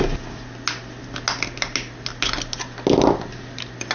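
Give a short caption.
Plastic casing of a PNY USB flash drive being pried open and pulled off its circuit board: a run of sharp clicks and short crackles.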